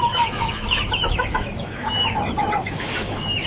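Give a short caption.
A large flock of tiger chickens clucking and calling over one another in a busy, continuous chatter.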